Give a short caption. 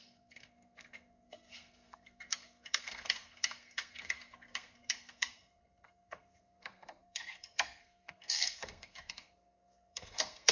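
Irregular metallic clicks and clinks of bolts being handled and started into a Polaris PB460 booster pump's motor and housing by hand, coming in scattered clusters.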